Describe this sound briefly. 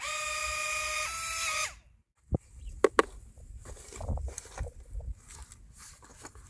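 The electric drive motors of a remote-control amphibious car whine in repeated bursts as it is throttled around on water.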